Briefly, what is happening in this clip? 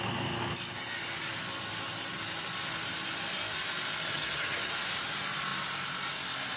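Jointer-planer cutterhead planing a narrow strip of wood, a loud, steady, hissing cutting noise.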